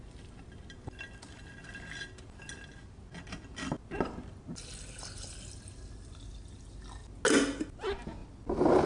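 A glass jar being filled: faint clinks and taps as sliced radish is packed in, then liquid poured in with a soft hiss. About seven seconds in comes one sharp knock, followed by the scraping of a screw-top lid being twisted shut near the end.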